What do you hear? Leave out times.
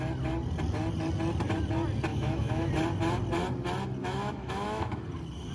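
Several small-car demolition derby engines running and revving hard, their pitch rising and falling as the cars spin and push, with voices mixed in over the engine noise.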